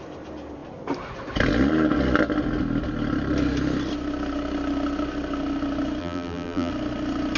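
2017 Audi TT RS Roadster's turbocharged 2.5-litre five-cylinder starting through its sports exhaust: a click about a second in, then the engine catches with a quick rev flare and settles into a steady idle.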